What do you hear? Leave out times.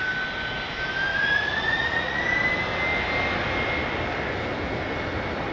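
A Boeing 767-300 freighter's two turbofan engines spool up to takeoff power.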